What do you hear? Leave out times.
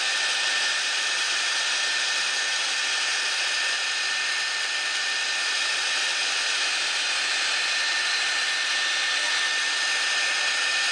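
Side-mounted spindle of a 4-axis CNC router running at speed with a steady high whine as its bit cuts into a block of expanded polystyrene foam.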